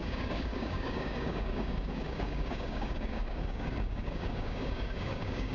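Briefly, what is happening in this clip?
Freight cars of a long mixed train, mostly tank cars with covered hoppers and an autorack, rolling slowly past, their steel wheels rumbling steadily on the rails.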